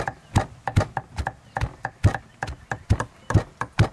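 Stone pestle pounding lemongrass and garlic in a heavy stone mortar: a steady run of dull thuds, about three strikes a second.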